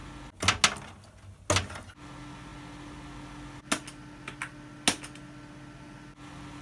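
Computer keyboard keys pressed a handful of times, sharp irregular clicks while a BIOS setup screen is navigated, over the steady hum of the running desktop PC.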